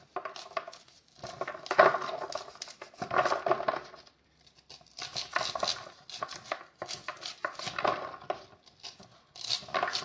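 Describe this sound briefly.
Kitchen knife slicing the kernels off a fresh corn cob, a crisp crackling with each stroke and kernels dropping into a plastic bowl.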